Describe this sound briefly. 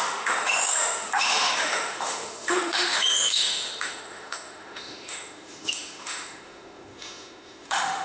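Table tennis ball being hit back and forth in rallies, with quick sharp clicks of ball on rubber bats and on the table. The clicks come in runs, with short pauses between points.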